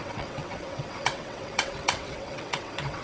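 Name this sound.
hand tool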